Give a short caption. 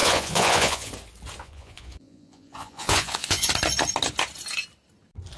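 A car tyre rolling over and crushing objects in a string of short separate takes.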